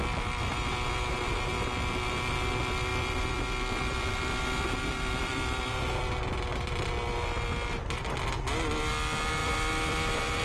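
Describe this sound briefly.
Yamaha RD400's air-cooled two-stroke parallel-twin engine under way on the road, its note climbing in pitch as it pulls, with a few brief breaks in the engine note. Wind buffets the microphone under the engine.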